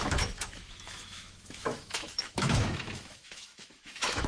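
A wooden door shutting with a thunk, followed by further sudden thuds about two and a half seconds in and again near the end.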